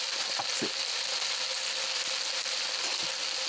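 Beef kalbi sizzling in oil in a pan: a steady hiss, with a few faint clicks.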